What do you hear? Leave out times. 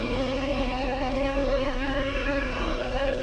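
Honda B18 four-cylinder engine of an EG Civic race car under full throttle, heard from inside the cabin, its pitch climbing steadily as the car gathers speed.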